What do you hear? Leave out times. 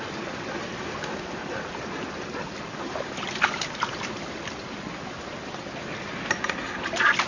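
Small woodland stream trickling steadily.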